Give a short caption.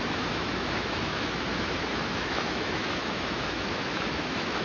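Steady rushing of a fast white-water mountain river.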